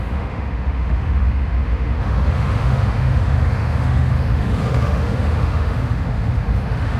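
Steady low rumble of a running engine or vehicle.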